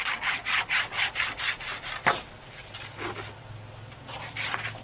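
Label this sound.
hand rubbing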